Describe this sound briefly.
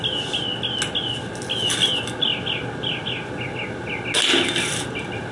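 Spring-powered Daisy Buck BB gun.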